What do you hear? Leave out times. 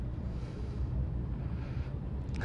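Steady low drone of the pushing tugboat's engine as the ferry barge gets under way, under a constant noisy hiss of wind and water.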